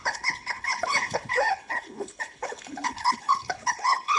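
A litter of 23-day-old Dalmatian puppies squeaking and whining as they feed at the bowl, many short high calls a second overlapping one another.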